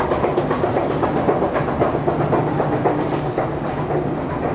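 Stockholm metro train running on the rails, wheels clattering over the track with a steady low hum underneath.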